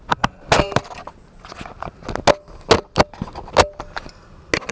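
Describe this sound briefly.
Handling noise from a phone camera being held and moved, with fingers rubbing over it.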